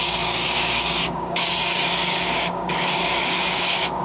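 Airbrush hissing as it sprays thin coats of paint onto a fishing lure, the trigger let off briefly about a second in and again near three seconds, then released about four seconds in.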